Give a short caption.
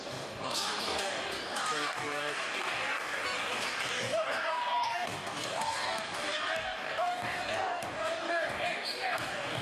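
Basketball game sounds in an echoing gym: a ball bouncing on the hardwood floor, sneakers squeaking, and many indistinct voices of players and spectators calling out.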